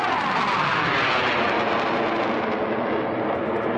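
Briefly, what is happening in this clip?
BAE Hawk jet trainer passing overhead.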